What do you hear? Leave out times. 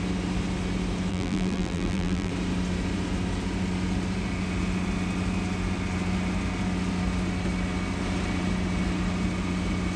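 Farm tractor's engine running steadily under way at an even pitch, heard from inside the cab.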